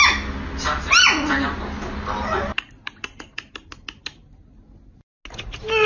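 Toy poodle puppy giving a few high, squeaky yips that rise and fall in pitch, then light clicking of its claws on a wooden floor as it trots off.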